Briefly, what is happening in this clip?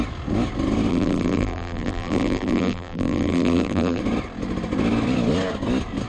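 Vintage dirt bike engine heard from on board, revving up and dropping back over and over as the rider opens and closes the throttle, with frequent knocks and rattles from the bike over rough ground.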